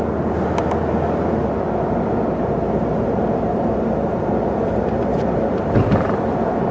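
Mazda NC Roadster driving, its steady tyre and engine noise heard as an even rumble, with one low thump about six seconds in.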